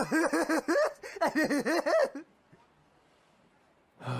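A character's voice laughing in quick, evenly repeated "ha" syllables for about two seconds, then a pause, and a low sigh starting near the end.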